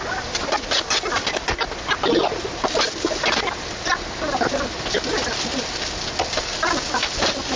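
Chunks of potato and eggplant sizzling in a frying pan, with irregular crackles and clattering taps as the pan is tossed and the pieces land back in it.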